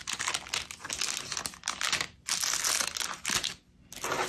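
Clear plastic packaging bags crinkling and rustling in irregular bursts as bagged silicone resin molds and craft supplies are slid around and laid out on a cutting mat, with a short pause about two-thirds of the way through.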